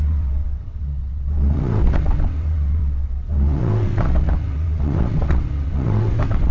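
Brabus G800's twin-turbo V8, through its Brabus exhaust with the valves open in Sport Plus, revved repeatedly in Park from the driver's seat: about five throttle blips, each rising and falling in pitch, with sharp crackles as the revs drop.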